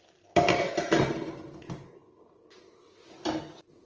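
Glass pan lid set down on a steel frying pan: a loud clatter with a brief ring about half a second in, followed by a few lighter knocks of lid and utensils.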